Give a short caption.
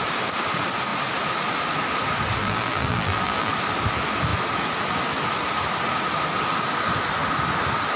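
Torrential rain and rushing floodwater making a loud, steady, even noise, with a thin steady high tone running through it.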